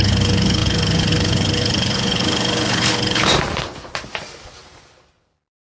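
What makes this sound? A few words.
drone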